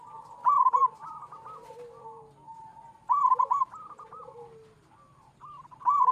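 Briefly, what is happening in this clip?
Zebra dove (perkutut) cooing.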